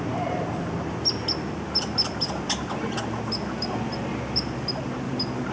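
A string of about fifteen short, sharp, high-pitched animal chip calls, all at much the same pitch. The loudest comes about a second in, then a quick run of about four a second, then sparser ones until about five seconds in.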